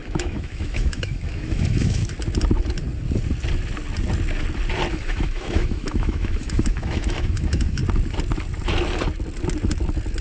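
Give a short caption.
Mountain bike riding over dry dirt singletrack: knobby tyres crunching over dirt and loose rocks and the bike rattling in many small clicks, over a steady low rumble.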